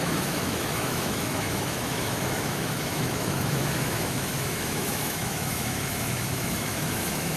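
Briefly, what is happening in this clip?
Steady street traffic noise, a continuous rumble with no single event standing out.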